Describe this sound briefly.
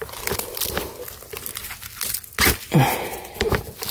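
Dry bamboo leaves and stems rustling and crackling with sharp snaps, as wild bamboo shoots are handled and picked in dense bamboo scrub.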